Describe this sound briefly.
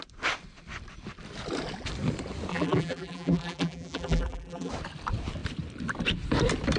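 Irregular knocks, bumps and rustling from movement in a fishing kayak, some of them sharp and loud.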